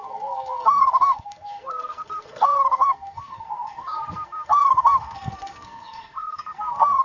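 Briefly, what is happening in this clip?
Zebra dove (perkutut) cooing over and over.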